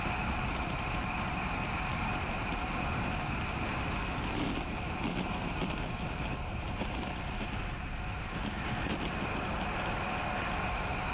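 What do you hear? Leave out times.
Steady rush of wind and road noise from a road bike ridden at speed, picked up by its action camera, with a few faint steady tones running through it.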